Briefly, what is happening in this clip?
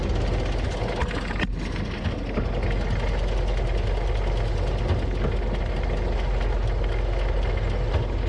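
Krone BiG Pack large square baler and its tractor running close up as the pickup feeds a windrow of corn fodder into the baler: a loud, steady mechanical din.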